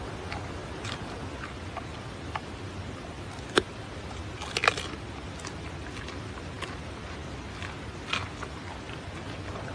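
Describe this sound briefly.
Giant panda biting and chewing a raw carrot: irregular crisp crunches and snaps over a steady hiss.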